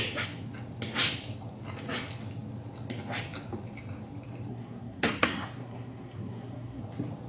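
Metal fork and knife clicking and scraping against a plate while cutting chicken, a handful of short sharp clicks spaced out over a quiet room hum.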